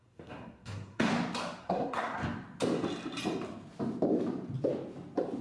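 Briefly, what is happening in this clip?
A homemade chain-reaction machine running: a run of sharp knocks and clatters as its parts strike and topple one another.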